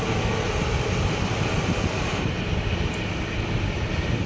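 Steady low rumble and hum of running workshop machinery, with a faint click or two about three seconds in as panel keys and knobs are worked.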